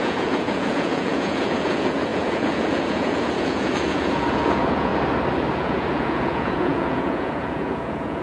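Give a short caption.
Diesel freight train running on the rails: a steady rolling noise of wheels and cars.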